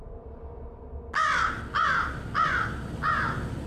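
A bird calling in a series of repeated calls, a little under two a second, each falling in pitch. The calls start about a second in and fade as they go on.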